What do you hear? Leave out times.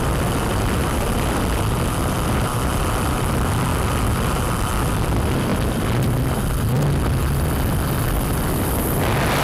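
Yuneec Typhoon Q500+ quadcopter's motors and propellers running in flight: a loud, steady whirring hum that shifts in pitch and texture a few times as the drone manoeuvres.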